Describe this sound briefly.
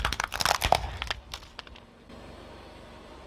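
Brittle objects cracking and snapping as a car tyre rolls over and crushes them, in three dense runs of cracks.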